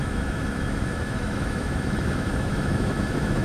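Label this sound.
engine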